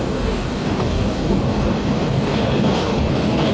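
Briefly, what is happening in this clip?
Diesel railcar running at speed, heard inside the passenger cabin: steady wheel-on-rail rumble and rattle.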